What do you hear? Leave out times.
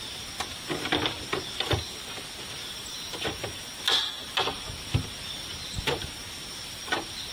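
Hollow knocks and clacks of bamboo poles bumping together as they are carried and stood against a bamboo frame, with scattered rustles and steps in dry leaf litter.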